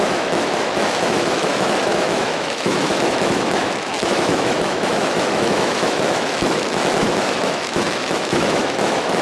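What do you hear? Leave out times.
Fireworks going off without a break: aerial shells bursting overhead amid a dense, continuous crackle of bangs and pops.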